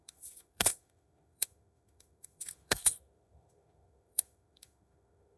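Heritage .22 single-action revolver being unloaded by hand: a series of small, sharp metallic clicks, about half a dozen at irregular spacing, as the cylinder is turned chamber by chamber and the ejector pushes the cartridges out.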